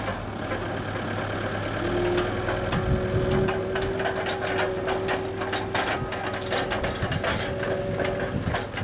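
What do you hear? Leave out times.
Linde forklift engine running as it lifts and carries a galvanised steel boat stand, with frequent metallic clanks and rattles and a steady whine over the engine hum.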